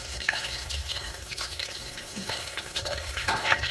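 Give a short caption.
Tempe and tofu deep-frying in hot oil in a wok: a steady sizzle full of crackling pops. Metal skimmer and spatula scrape and clink against the wok as the finished pieces are lifted out.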